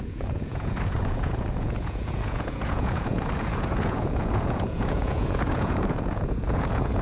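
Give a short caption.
Honda Transalp 600's V-twin engine running under way, mixed with heavy wind buffeting on the microphone and the rattle and crunch of tyres over a gravel track.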